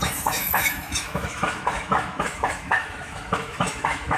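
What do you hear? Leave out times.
Passenger coaches of the Millat Express passing close by at speed, their wheels clattering over the rail joints in a fast, continuous clickety-clack over a steady rushing noise.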